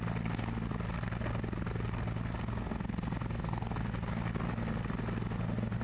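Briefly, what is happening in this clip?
Bell 412 four-bladed turbine helicopter running with its rotor turning, a steady low rotor hum under a high turbine whine.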